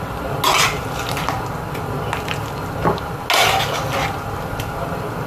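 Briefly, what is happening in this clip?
Metal spoon scraping and clinking against a frying pan as food is spooned out onto a plate.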